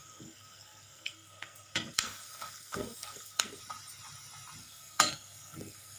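Besan-coated peanuts deep-frying in hot oil in a kadhai, a steady faint sizzle. A slotted spoon stirring them knocks sharply against the pan about five times, the loudest knock near the end.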